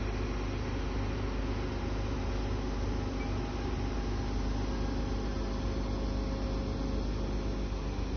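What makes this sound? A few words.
crane engine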